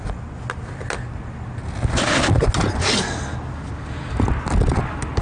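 Handling noise from an action camera being moved about under a truck: a few light knocks, then two louder scraping rustles about two and a half and five seconds in.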